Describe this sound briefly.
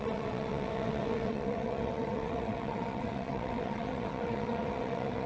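ET2M electric train heard from inside the carriage, running with a steady rumble from the wheels and track. Over it the traction motors whine with several tones that rise slowly and evenly in pitch as the train gathers speed.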